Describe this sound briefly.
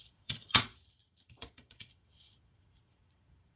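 Red cardstock sheets and a clear plastic ruler being slid and repositioned on a craft mat. Short paper rustles and slides are broken by a few sharp clacks.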